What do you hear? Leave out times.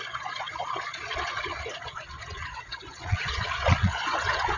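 Water trickling and flowing in a small concrete irrigation channel, a steady splashy hiss.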